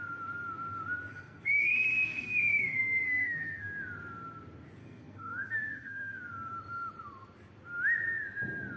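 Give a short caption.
A man whistling a tune through pursed lips.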